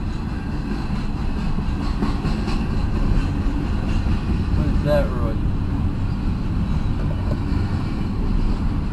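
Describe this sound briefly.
Steady low rumble of a passing freight train, heard from inside a car.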